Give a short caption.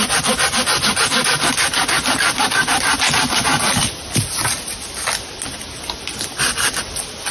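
Hand saw cutting through wood in four bouts of rapid back-and-forth strokes, with short pauses between them.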